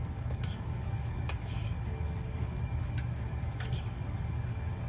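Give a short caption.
A metal spoon stirring dry puffed rice and beans in a stainless steel skillet.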